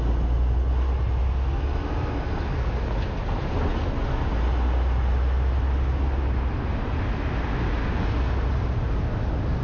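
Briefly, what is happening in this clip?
City avenue traffic noise.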